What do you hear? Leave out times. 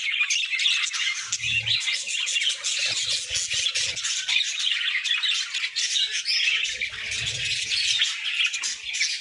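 A flock of budgerigars chattering and chirping continuously, a dense, high-pitched mix of many birds calling at once.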